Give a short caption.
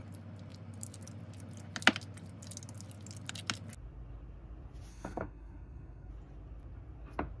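Light clicks and taps of a wooden spoon against a bowl as thick strained yogurt is stirred together with plum compote.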